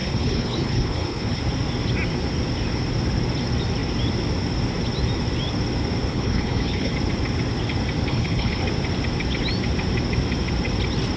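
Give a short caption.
Insects drone steadily on one high pitch while birds chirp and whistle in short calls throughout, over a low background rumble.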